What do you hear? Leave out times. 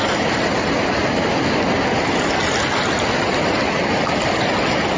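River water flowing steadily over rocks and riffles along the bank.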